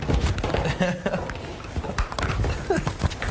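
Indistinct voices of several people talking in a room, mixed with scattered short knocks and clicks.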